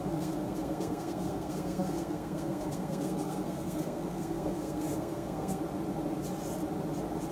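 Brush-pen tip stroking across paper in Japanese calligraphy: faint, short scratches at irregular intervals over a steady low hum.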